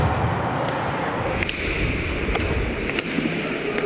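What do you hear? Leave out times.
Ice hockey play heard from the ice.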